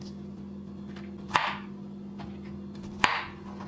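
Two chops of a kitchen knife through cauliflower onto a wooden cutting board, each a sharp knock followed by a short crunch. The second comes about a second and a half after the first, over a faint steady hum.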